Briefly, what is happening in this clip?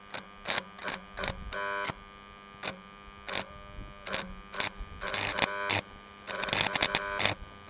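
Old AC transformer stick welder (buzz box) humming while the electrode is tapped and scratched on a steel plate to strike an arc: a string of short crackling sputters.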